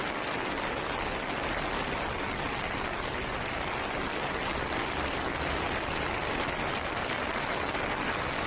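Steady rushing noise of heavy rain and a swollen, muddy river running in flood.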